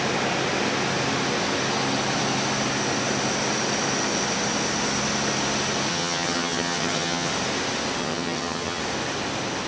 kasinsky Il suono inudibile del desiderio Aprile 2007 Paesaggio Carbon
Ascoli Piceno Province of Ascoli Piceno, Italy